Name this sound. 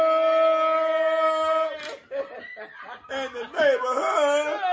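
singing voice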